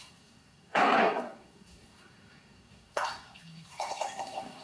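A loud knock about a second in, a short sharp hiss as a can of Pepsi is cracked open about three seconds later, then cola pouring with a fizz into a glass tankard over rum near the end.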